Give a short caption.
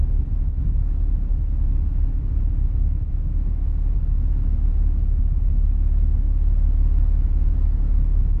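Steady low rumble of a ferry under way, with wind buffeting the microphone.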